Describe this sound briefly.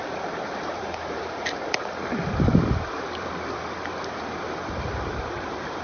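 Shallow river water running over a rocky streambed, a steady rushing.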